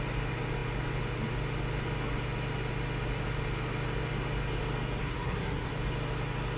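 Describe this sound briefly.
Steady low machine hum with an even hiss, like a fan or electrical hum.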